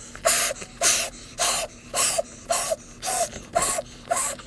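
A person blowing repeatedly into the valve of an inflatable camping pillow to inflate it, the sound sped up. It comes as short puffs of breath, about two a second, each with a brief tone.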